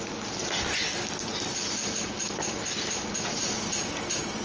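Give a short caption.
A long slicing knife sawing through cooked corned beef on a wooden cutting board: soft scraping and fine ticking strokes, with a few sharper clicks, over a steady low background hum.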